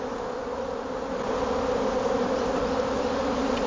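A mass of honey bees buzzing in a steady hum as a package of bees is poured out into a hive, swelling slightly about halfway through.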